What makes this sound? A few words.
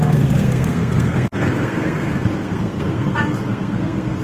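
car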